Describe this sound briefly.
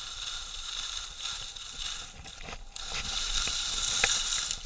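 Skis carving and scraping over hard groomed snow on a fast downhill run, with wind rushing over the body-worn camera's microphone. The hiss of the edges swells in two stretches of harder turns.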